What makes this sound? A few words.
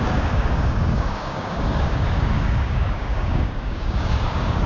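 ocean waves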